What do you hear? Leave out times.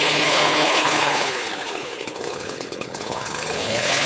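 Gas-powered brush cutter cutting down tall sun hemp stalks. Its engine revs up to full throttle, holds.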